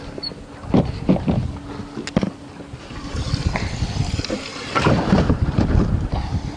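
Knocks and clatter of a caught zander being handled in a fishing boat, a few single knocks and then a denser burst of clatter about four and a half seconds in, over a faint steady motor hum and wind.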